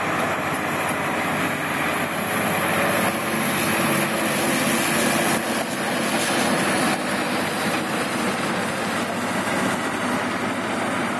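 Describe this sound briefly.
Diesel engine of a heavy crawler tractor running steadily under load as it pulls a cable plow through the ground, with its tracks clattering.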